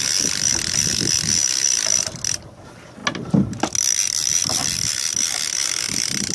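Conventional revolving-spool fishing reel being cranked, its gears and ratchet clicking, over a steady high whine. The sound briefly drops away about two and a half seconds in.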